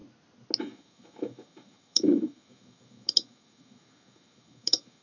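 A few faint, widely spaced clicks of a computer mouse, with one soft low thump between them, over near silence.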